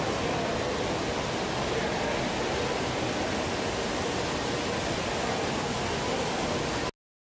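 Water falling from a tall indoor column fountain into its basin, a steady splashing rush. It cuts off suddenly near the end.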